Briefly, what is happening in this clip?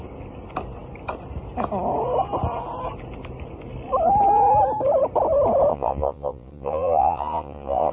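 Domestic hen making drawn-out, wavering calls in five phrases that rise and fall in pitch, with sharp clicks between them.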